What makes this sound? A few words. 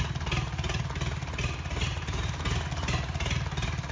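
diesel engine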